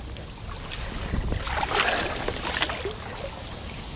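Small waves lapping and sloshing at the shallow shoreline, briefly louder in the middle.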